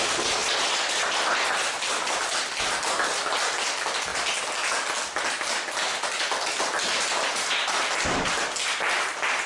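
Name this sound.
applause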